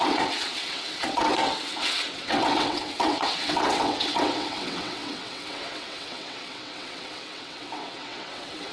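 A flat spatula scraping and stirring ground amla paste around a stainless steel kadai, sautéing it in oil until the raw smell cooks off. Quick strokes, about two a second, over a frying sizzle, then about halfway through the strokes stop and only a steady sizzle is left.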